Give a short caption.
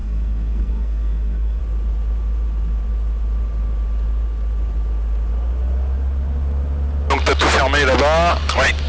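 Voices over the aircraft's headset and radio audio: short transmissions early on.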